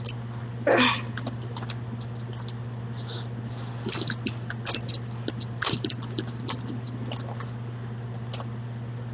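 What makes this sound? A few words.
Rubik's Cube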